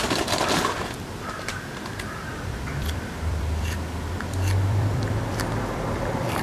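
A Russian tortoise biting and chewing raw bean sprouts: a crisp crunch in the first second, then scattered small snaps and clicks as it works the sprout.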